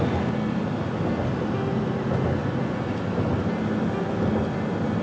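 Steady engine and road noise inside a van driving at freeway speed, with a low hum running under it.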